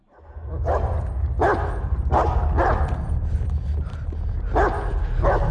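A large dog barking repeatedly, about six barks spread over a few seconds, heard in a film soundtrack over a steady low rumble.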